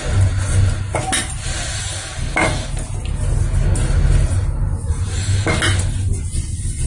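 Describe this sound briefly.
Dough being kneaded by hand in a stainless steel plate: a dull, steady rubbing and pressing, with three sharp clinks against the metal.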